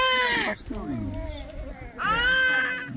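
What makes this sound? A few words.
animal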